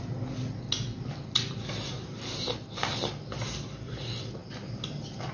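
Close-up eating sounds: a person chewing and smacking food while his fingers gather rice against a plate, with scattered short clicks and scrapes. The loudest is a sharp click about a second in.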